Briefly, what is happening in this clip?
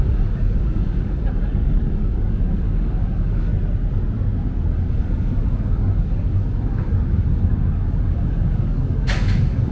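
Urban street ambience: a steady low rumble of traffic with people's voices talking in the background.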